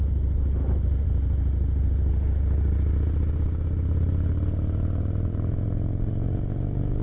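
Harley-Davidson V-twin engine heard from the rider's seat, running low and steady at first, then pulling away and accelerating, its pitch climbing steadily over the second half.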